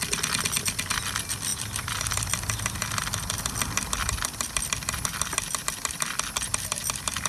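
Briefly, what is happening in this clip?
Wilesco model steam traction engine running under live steam, giving a rapid, even mechanical clatter of quick chuffs that holds steady throughout.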